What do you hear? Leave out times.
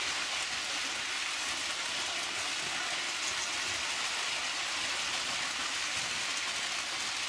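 Lionel toy electric trains running on three-rail track, a steady, even whirring rush of wheels and motors with no break.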